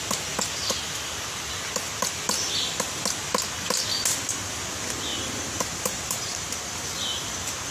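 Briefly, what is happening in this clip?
Pileated woodpecker excavating a hole in a decaying tree trunk, its bill striking the wood in quick bursts of several sharp knocks with short pauses between.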